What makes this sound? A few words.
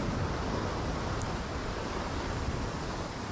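ocean surf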